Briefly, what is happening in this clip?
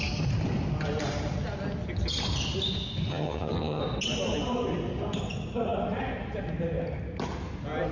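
Badminton doubles rally on a wooden court.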